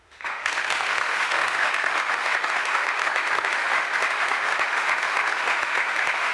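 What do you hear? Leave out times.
Audience applauding.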